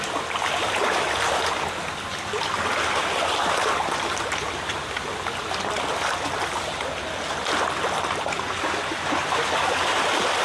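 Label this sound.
water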